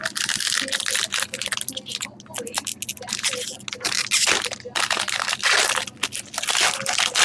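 Foil wrapper of a trading-card pack crinkling and crackling as it is handled and torn open, in uneven rustling bursts.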